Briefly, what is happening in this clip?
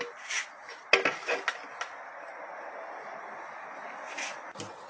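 Irregular metallic clinks and clatters, a few ringing briefly, as automatic-transmission parts are handled: the steel and friction plates of a 6R80 clutch pack knock against each other and against the clutch drum.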